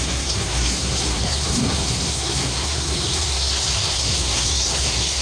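Rice-flour-coated dhoma fish frying in shallow oil on a thick tava, a steady sizzle of hot oil.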